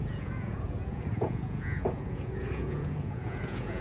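Crows cawing over a steady low rumble, with two sharp knocks about two-thirds of a second apart near the middle.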